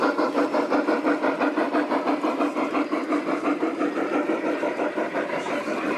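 Large-scale garden-railway model steam locomotives running past with a steady rhythmic chuff, about five beats a second.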